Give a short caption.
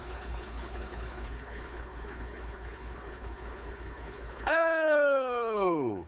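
RV roof air conditioner running with a steady hum.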